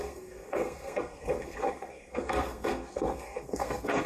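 Wooden spatula scraping and knocking against a nonstick pan while stirring a thick semolina mixture, in irregular strokes, the loudest near the end.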